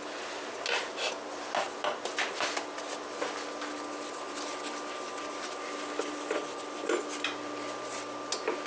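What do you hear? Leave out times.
Hands patting, shaping and pressing small balls of cassava roti dough on a floured countertop: scattered soft taps and knocks at irregular moments, over a faint steady hum.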